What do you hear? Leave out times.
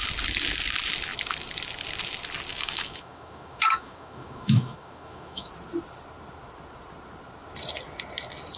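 Close-up handling sounds of a lipstick being cut from its tube, melted and recast.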